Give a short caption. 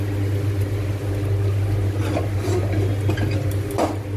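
Hot tempering oil with mustard seeds, dried red chillies and curry leaves sizzling in a steel pan and being poured over curd, with a spoon scraping and a few sharp metal knocks, over a steady low hum.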